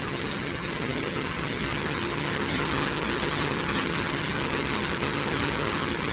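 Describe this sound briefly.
A shallow stream rushing over boulders and small cascades: a steady, even rush of water.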